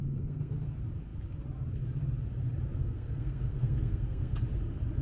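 Small motorcycle engine running as the bike rides slowly up the lane, a low rumble growing gradually louder.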